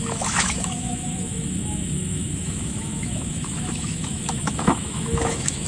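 Shallow muddy water splashing and sloshing as a fish is grabbed by hand and carried through a ditch. There are a few sharp splashes, about half a second in and again near five seconds, over a steady high hiss.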